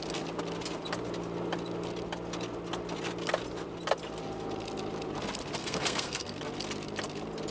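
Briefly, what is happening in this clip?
Car engine running at low speed while the tyres crunch and pop over a gravel road, heard from inside the car.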